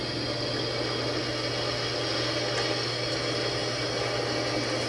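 Drill press running with its bit boring into a steel hex bar: a steady motor hum under a constant cutting hiss.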